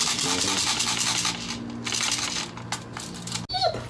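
Loose steel BBs rattling inside an Umarex Steel Force CO2 BB gun as the gun is shaken to feed them into its loader, a fast continuous rattle that stops about three seconds in.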